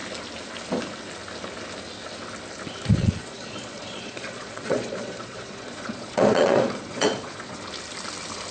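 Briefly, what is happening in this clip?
Prawn curry simmering in a frying pan, a steady bubbling hiss.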